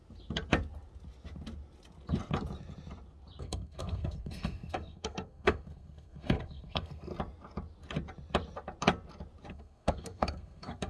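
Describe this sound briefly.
Socket ratchet clicking in short runs, with clinks of metal tools and parts, as a 13 mm fixing on an old carburettor is undone. The clicks come irregularly, in bunches.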